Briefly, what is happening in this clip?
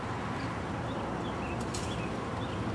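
Steady outdoor background noise with a low rumble and a few faint short chirps.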